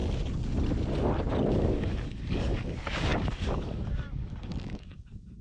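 Wind rushing over an action camera's microphone and skis scraping over snow on a fast run, ending in a fall into the snow. The noise is loud until about five seconds in, then drops away.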